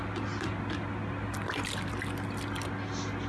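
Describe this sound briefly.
A metal ladle scooping watermelon rind pieces and liquid out of a stainless pot and pouring them through a canning funnel into a glass jar.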